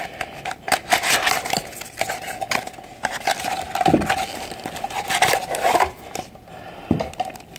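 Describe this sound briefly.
Plastic wrapping of a trading card box and its packs crinkling and tearing as it is handled and opened, in irregular bursts with a few sharp clicks.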